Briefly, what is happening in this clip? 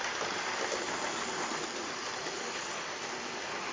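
Model train running on the layout: a steady electric-motor whirr with fine rapid clicking of the wheels over the track.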